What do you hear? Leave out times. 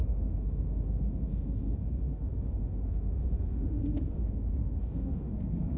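Steady low rumble of a car being driven: engine and tyre noise, with a few faint clicks or rattles.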